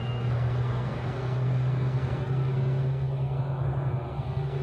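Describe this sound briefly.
Diesel engine of a TMC RTS transit bus running steadily as the bus drives past and away.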